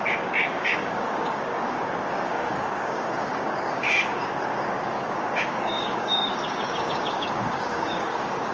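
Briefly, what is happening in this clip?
Steady rushing water.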